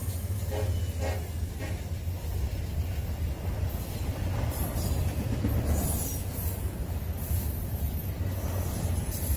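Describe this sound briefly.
Norfolk Southern freight train's locomotive horn blowing long blasts as the train approaches.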